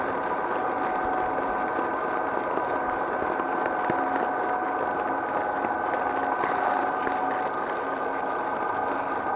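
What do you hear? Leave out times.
Twin-shaft shredder running steadily, its motor humming as the cutters grind through plastic containers and creamy goo.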